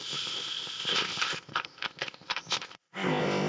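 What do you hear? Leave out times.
A pot of water heating over a folding solid-fuel tablet stove, giving a steady rumbling hiss as it comes up toward the boil.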